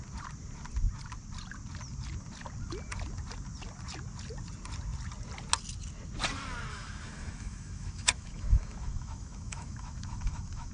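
Kayak fishing handling noise: scattered light clicks and knocks from a rod, a reel and the plastic kayak hull, with a few sharper knocks and one low thump in the second half, over a steady low rumble.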